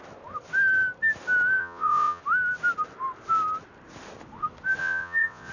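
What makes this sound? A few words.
whistling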